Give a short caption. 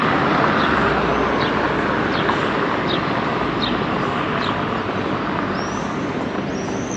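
City traffic.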